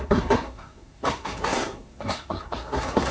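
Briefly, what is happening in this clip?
Palette knife scratching and tapping on wet oil paint on canvas: a faint run of quick, irregular light scrapes and ticks.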